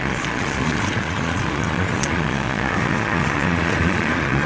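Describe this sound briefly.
Steady road and engine noise of a passenger car driving, heard from inside the cabin: a continuous low rumble with tyre hiss.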